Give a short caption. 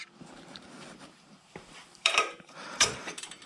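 Irregular sharp clanks and knocks of an aluminium cart frame being handled and turned over, with clicks of a small hand tool against metal hardware.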